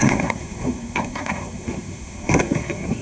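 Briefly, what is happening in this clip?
Choppy water slapping at a small skiff's hull.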